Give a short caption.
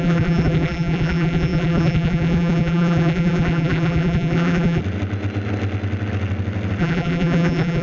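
Quadcopter motors and propellers buzzing steadily, picked up close by a GoPro mounted on the airframe. The pitch dips and rises slightly a few times with throttle changes.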